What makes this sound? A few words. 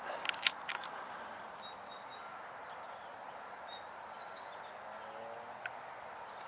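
air rifle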